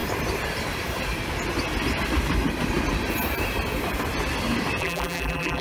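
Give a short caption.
Loaded insulated boxcars of a freight juice train rolling past close by: a steady rumble of steel wheels on rail with rapid clickety-clack over the joints and a thin wheel squeal at times.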